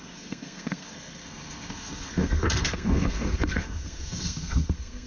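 Loud, irregular rumbling handling noise with a few knocks as a hand-held camera is moved about, setting in about halfway through.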